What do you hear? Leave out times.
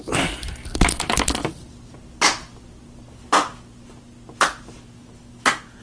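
A series of sharp knocks.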